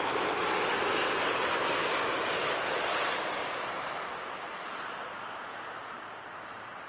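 Boeing 787-8 Dreamliner's jet engines on final approach: a loud, steady roar with a faint high whine as the airliner passes close overhead, then fading away steadily from about three seconds in as it descends toward the runway.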